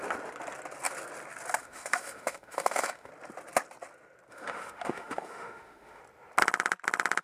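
Footsteps crunching through snow and dry grass, with gear rattling, then two short full-auto bursts from an HPA-powered Polarstar airsoft M249 SAW about six seconds in, the second right after the first.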